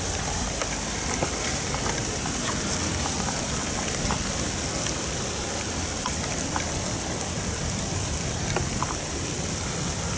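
Steady rain hissing on the woods and leaf litter, with a few sharp drips or ticks standing out, the loudest about six seconds in; the hiss drops off abruptly near the end.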